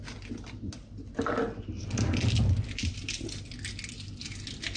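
Irregular crinkly rustling with many small clicks, like material being handled or crumpled, starting about two seconds in, after a brief murmur.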